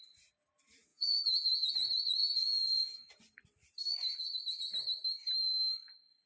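A pigeon flier whistling to his flock: two long, shrill whistles, each warbling at first and then held on one high note, about a second apart.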